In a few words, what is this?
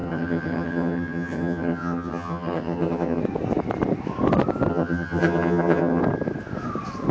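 siren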